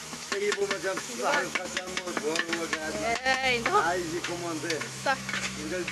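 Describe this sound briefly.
Metal blade tapping and scraping on a hot griddle as minced meat is chopped and stirred, with sizzling frying underneath and many quick sharp clicks. A wavering pitched sound comes and goes over it.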